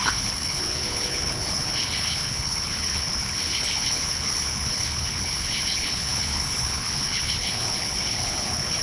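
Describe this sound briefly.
Night insects, crickets among them, trilling steadily in a continuous high-pitched chorus.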